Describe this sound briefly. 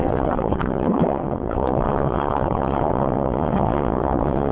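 Muffled rush of surf and churning water right at the microphone, with water sloshing against the camera.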